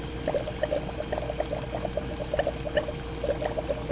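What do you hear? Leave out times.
Aquarium water bubbling and trickling in a continuous run of small bubbly pops, over a steady humming tone.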